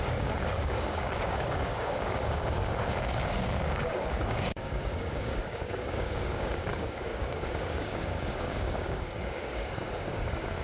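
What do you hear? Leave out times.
Rhaetian Railway metre-gauge train running, heard from an open carriage window: a steady rumble of wheels on rails.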